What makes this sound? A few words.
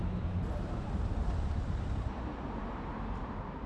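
traffic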